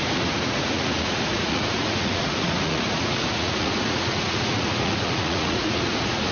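Waterfall and stream water rushing over rocks, a steady loud rush of water.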